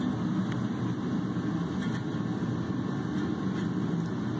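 Steady low machine hum in the shop, with a few faint light clicks as steel main bearing shells are rolled into the engine block's bearing bores.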